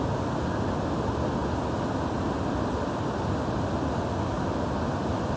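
Mae Ya Waterfall, a tall multi-tiered cascade in full flow: a steady, unbroken rush of water pouring over the rock ledges, heaviest in the low and middle range.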